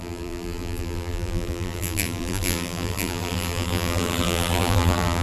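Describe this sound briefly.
Road vehicles driving over the level crossing, their tyres and engines rumbling as they pass.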